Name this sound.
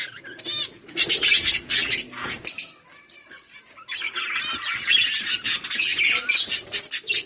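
budgerigar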